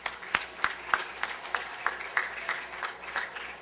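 A seated audience applauding: a light scattering of distinct hand claps that thins out and fades near the end.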